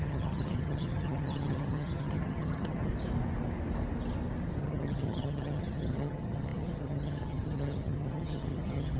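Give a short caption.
Street ambience: a steady traffic rumble.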